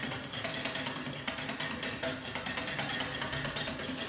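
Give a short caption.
Wire whisk beating egg yolks and reduction in a small stainless steel saucepan: a rapid, steady clatter of the wires against the pan. The hollandaise base is being whipped to a foam and has not yet thickened.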